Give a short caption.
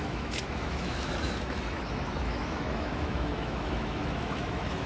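Steady outdoor rumble, heavy in the low end.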